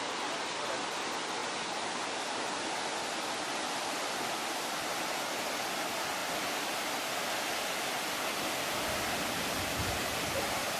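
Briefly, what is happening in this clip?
A waterfall plunging from a cliff into a pool.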